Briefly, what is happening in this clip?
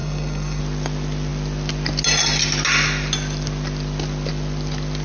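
Ice and glass clinking as a drink is sipped from a stemmed glass with ice cubes and set back down.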